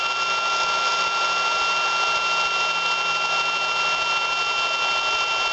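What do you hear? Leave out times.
High-speed auxiliary spindle on a G0704 milling machine running and milling aluminium plate with a small end mill at a 50 inch-per-minute feed: a steady high whine over cutting hiss.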